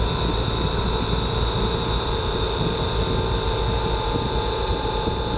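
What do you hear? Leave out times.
A 3DR quadcopter's electric motors and propellers spin at idle with a steady whine.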